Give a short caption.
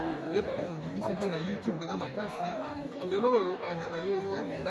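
Speech only: several people talking at once, a woman's voice among them.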